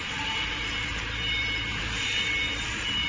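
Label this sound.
reversing alarm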